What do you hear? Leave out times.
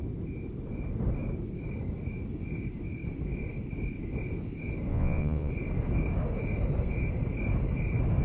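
Night ambience of crickets.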